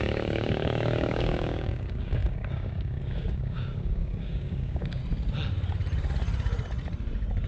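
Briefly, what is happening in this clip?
A motorcycle engine passing.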